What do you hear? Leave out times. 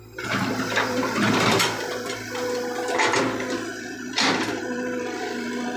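Caterpillar E120B hydraulic excavator running as it swings its cab and boom: a steady engine hum with a held tone.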